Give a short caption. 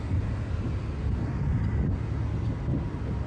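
Steady low rumble of an idling truck engine, with a few scattered knocks and thumps.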